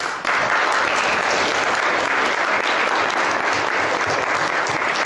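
Audience applauding: many hands clapping, starting suddenly and holding steady and loud.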